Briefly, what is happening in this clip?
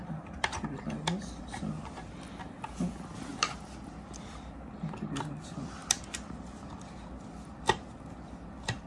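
Irregular light clicks and ticks of a screwdriver turning out the screws of a small portable air compressor's cylinder heads, metal on metal, with a few sharper clicks now and then.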